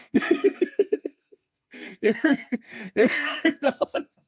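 Two men laughing at a joke's punchline, in rounds of short, repeated ha-ha pulses with brief pauses between.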